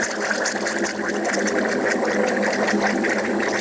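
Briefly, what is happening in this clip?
A can of compressed-air duster, held to release its liquid propellant into a glass, spraying in a steady hiss with a faint whistling tone.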